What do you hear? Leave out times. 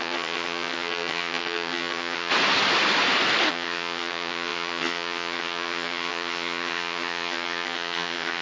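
Water pouring and splashing off a large wooden waterwheel.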